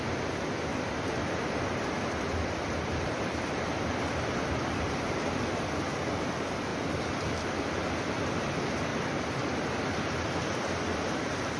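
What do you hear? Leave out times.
Heavy tropical rain pouring down in a steady, loud hiss.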